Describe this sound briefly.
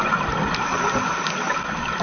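Scuba diver breathing through a regulator underwater.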